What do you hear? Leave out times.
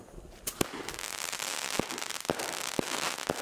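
Consumer firework battery going off.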